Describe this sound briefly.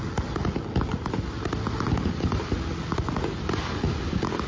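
Fireworks display.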